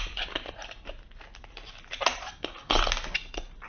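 Chef's knife cutting into a whole roasted lamb head: crisp roasted skin crackling and meat tearing in irregular bursts, loudest right at the start and again about two and three seconds in.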